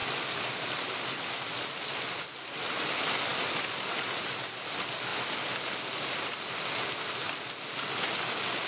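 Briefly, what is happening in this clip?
Waterfall pouring onto stones: a steady rush of falling water, strongest in its high hiss, swelling slightly now and then.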